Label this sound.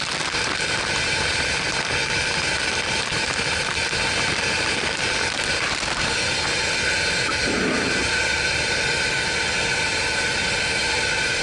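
plastic bag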